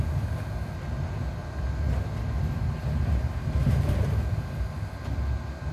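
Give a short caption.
Inside a Mercedes-Benz Citaro C2 G articulated bus on the move: steady low engine and road rumble, with a faint steady whine and scattered rattles and clatters from the body.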